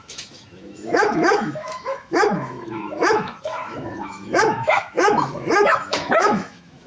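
Dogs barking and yipping, a run of about a dozen short barks starting about half a second in.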